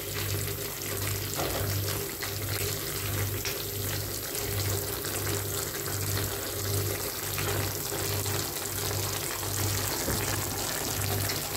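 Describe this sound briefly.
Beef and vegetable sauté simmering faintly in a frying pan while a spatula stirs it, with a few light knocks against the pan.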